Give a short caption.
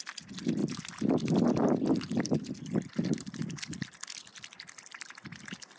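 Two ducks dabbling in a bowl of water mixed with feed.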